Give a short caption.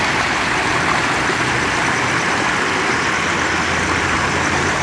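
Shallow stream rushing and splashing over rocks and boulders, a steady even sound of running water.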